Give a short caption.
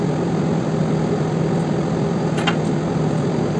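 Steady background hum and hiss.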